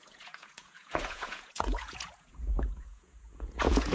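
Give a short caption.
Water splashing and sloshing in a shallow stream, with several heavy plunks and thuds as stones are dropped into the water. A stretch of dense, continuous splashing comes from a person and a dog wading through it.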